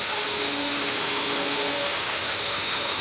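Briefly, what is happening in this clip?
A WLtoys V950 RC helicopter flying, its brushless motor whining and rotor blades buzzing steadily. The pitch of the whine drifts up and down as the throttle changes.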